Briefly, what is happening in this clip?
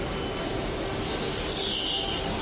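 Exhibition-hall background.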